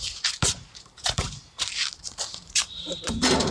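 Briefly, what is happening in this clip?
Basketball bouncing on a concrete court.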